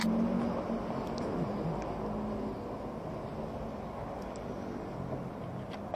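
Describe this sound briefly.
Street traffic.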